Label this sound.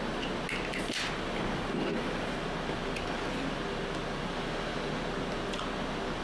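lighter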